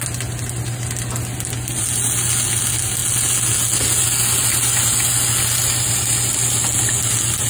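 Rice frying in a hot pan with soy sauce poured over it: a steady sizzle that gets louder about one and a half seconds in, after a few light clicks.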